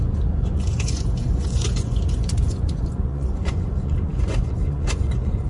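Chewing a breaded fried chicken tender with the mouth closed: many small crunches and crackles of the breading, over a steady low hum inside a car.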